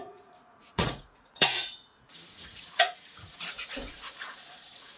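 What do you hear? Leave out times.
Small stainless-steel food-waste bin being washed by hand in a stainless kitchen sink: tap water running and splashing, with knocks and clatters of the metal container against the sink.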